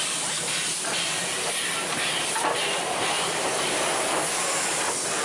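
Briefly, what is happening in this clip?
Polish Slask Class 0-8-0T steam tank locomotive passing close by at slow speed, steam hissing loudly from its cylinder drain cocks, with a scatter of sharp clicks.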